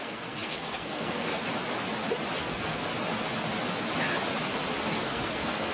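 Steady rushing hiss of sea water washing over the shingle floor of a narrow rocky cove, swelling slightly in the second half, with a few faint ticks near the start.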